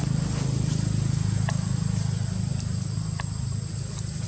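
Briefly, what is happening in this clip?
Forest ambience: a steady high-pitched insect drone over a low rumble.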